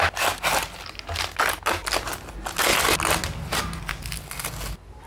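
A cardboard box and its packaging being opened and handled by hand: a quick run of crackling and rustling, heaviest about three seconds in, that dies away near the end.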